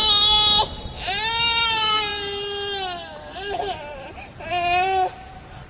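A baby crying in four wails: a cry about a second long, a longer wail of about two seconds that drops in pitch at its end, a short wavering sob, and a last short cry.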